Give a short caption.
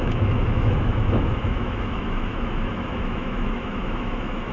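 Steady low engine and road noise of a car driving, heard from inside its cabin.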